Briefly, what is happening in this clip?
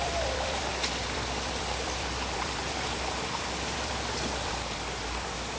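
Steady hiss like running water.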